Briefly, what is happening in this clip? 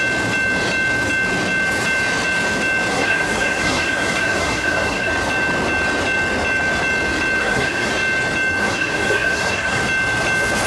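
A fast BNSF Z train, a priority intermodal freight, rolling past at speed: a steady rumble and clatter of wheels on rail, with a steady high-pitched whine held throughout.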